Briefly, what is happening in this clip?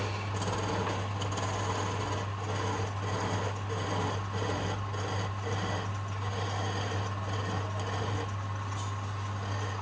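Wood lathe running with a steady motor hum while a hand-held turning chisel scrapes and cuts the spinning wooden spindle, a continuous rasping with irregular scratchy strokes.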